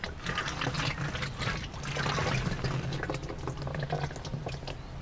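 Used engine oil pouring from a plastic bucket into a plastic garbage can, starting about half a second in and tailing off near the end.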